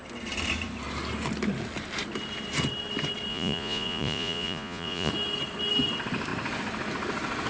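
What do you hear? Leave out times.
Forest insects buzzing.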